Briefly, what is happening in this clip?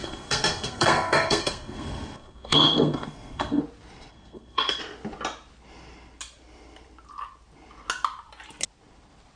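Kitchenware clinking and knocking as apple puree is spooned from a jar into a stainless steel mixing bowl.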